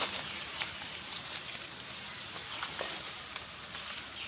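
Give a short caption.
Forest ambience: continuous high-pitched chirping with scattered small clicks and rustles.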